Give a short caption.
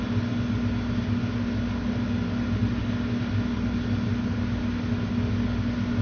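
A steady mechanical hum: a low, even drone with a faint hiss, unchanging throughout.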